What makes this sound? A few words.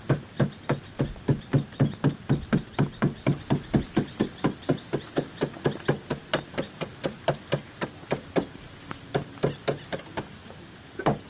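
digging tool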